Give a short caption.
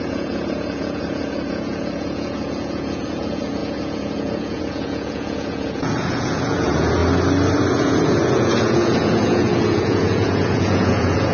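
Diesel dump truck engine running, first heard from inside the cab while driving.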